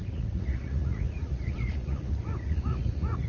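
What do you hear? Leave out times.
Wild birds chirping and singing over a low steady rumble.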